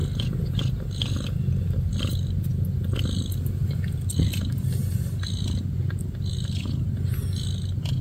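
Nursing Abyssinian cats purring steadily and softly, a low pulsing rumble, with faint smacking sounds about once a second from the suckling newborn kittens.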